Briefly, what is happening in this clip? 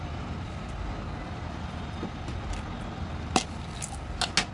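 Steady low background rumble with scattered small clicks and crinkles from hands handling a candy wrapper and candies.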